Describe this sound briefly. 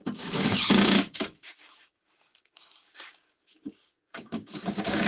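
Cordless drill driving screws.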